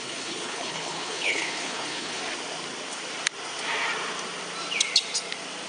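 Steady outdoor background hiss with two short chirps that fall in pitch, one about one and a half seconds in and one about five seconds in, and a few sharp clicks.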